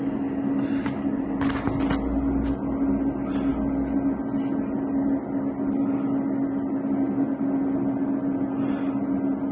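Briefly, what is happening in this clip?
A steady machine hum, holding one low tone throughout.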